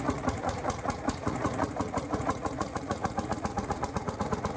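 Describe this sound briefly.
Lanz Bulldog 35 hp tractor's single-cylinder two-stroke hot-bulb engine running with a steady, rapid thumping beat. It is back in running order after many years of standing still.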